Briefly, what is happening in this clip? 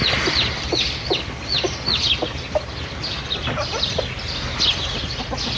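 Chickens clucking amid a steady chatter of short, high bird chirps.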